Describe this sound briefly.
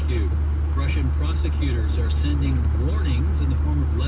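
Steady low road and engine rumble inside a moving car's cabin, with a muffled voice speaking under it throughout.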